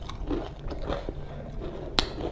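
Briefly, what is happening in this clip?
Close-up mukbang eating sounds: repeated crisp crunches and chewing as a person bites into fried chive pakoras and a raw shallot.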